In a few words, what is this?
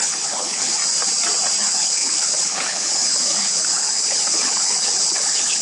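insects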